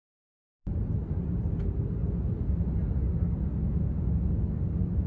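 Airliner cabin noise: a steady, loud low rumble of jet engines and rushing air that cuts in abruptly about half a second in. A brief sharp noise comes near the end.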